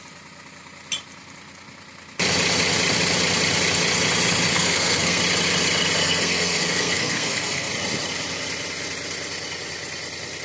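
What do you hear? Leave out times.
Mercedes Unimog fire engine's diesel engine running, with a few sharp clicks and knocks.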